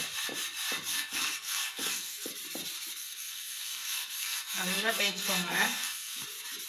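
Scratchy rubbing of a dosa griddle being scrubbed by hand with toothpaste paste, in repeated strokes about three a second, working off black burnt-on residue.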